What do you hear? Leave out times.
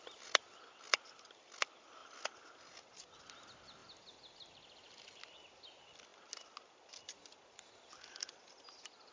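Knife carving a peeled wooden plug by hand.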